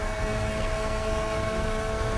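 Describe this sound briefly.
Spec Miata's four-cylinder engine heard from inside the cockpit at racing speed.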